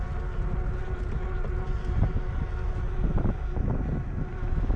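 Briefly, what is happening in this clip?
Wind rumbling over the microphone of a moving e-bike, with a steady whine from the Lectric XP 2.0's electric hub motor holding one pitch at cruising speed.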